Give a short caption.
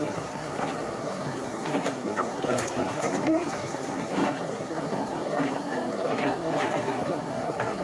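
Diesel engines of a JCB 3DX backhoe loader and a tractor running steadily.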